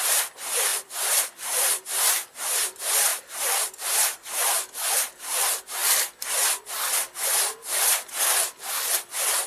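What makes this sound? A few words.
hand saw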